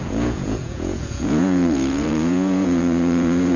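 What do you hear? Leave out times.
KTM motocross bike's engine heard from on board, revving hard with its pitch rising and falling over and over as the rider accelerates, shifts and eases off, with a few short throttle-off dips.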